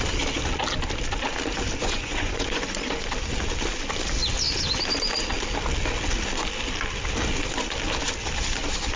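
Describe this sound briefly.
Mountain bike descending a rocky singletrack: a continuous clatter and rattle as the tyres, frame and chain hit stones, over a steady low rumble. A few brief high chirps cut through now and then.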